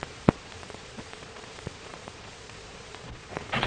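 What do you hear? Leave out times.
Old film soundtrack.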